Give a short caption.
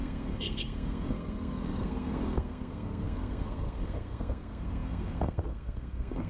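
Motorcycle engine running under way with wind buffeting the camera microphone, amid passing road traffic.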